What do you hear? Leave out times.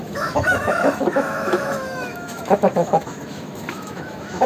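Aseel roosters calling.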